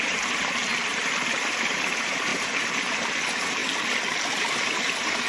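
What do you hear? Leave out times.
Running water.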